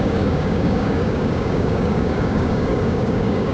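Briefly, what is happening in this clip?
Hot air balloon propane burner firing: a loud, steady roar that starts abruptly and holds without a break.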